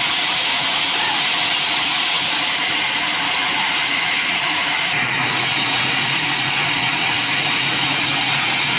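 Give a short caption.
Vertical band-saw mill running and sawing a large meranti log, a steady mechanical noise with the hiss of the blade through the wood.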